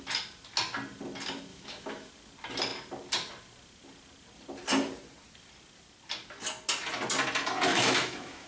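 Scattered metal clanks and knocks as a Ford 8N tractor's sheet-metal hood is worked free and lifted off with an engine hoist, with a sharp knock about four and a half seconds in and a busier run of clattering around seven and a half seconds in.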